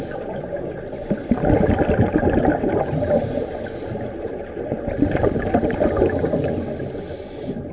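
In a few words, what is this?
scuba bubbles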